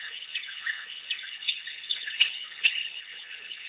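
Steady high hiss of a night insect chorus, with about eight short, sharp high chirps scattered through the first three seconds.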